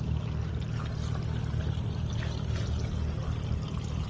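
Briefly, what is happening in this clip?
Steady outdoor ambience: a constant low hum under a trickling, water-like noise, with a few short clicks.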